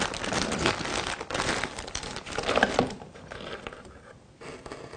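Small clear plastic bag crinkling as it is handled, loudest over the first three seconds, then dying down, with a short burst of crinkling again near the end.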